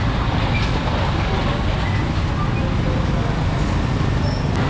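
Steady low rumble of street traffic, with faint crowd chatter in the background.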